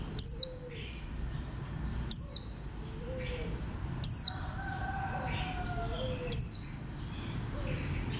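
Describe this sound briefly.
White-eye (vành khuyên) calling.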